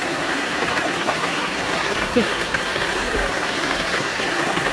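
Steady rush and trickle of a small rocky stream with little waterfalls.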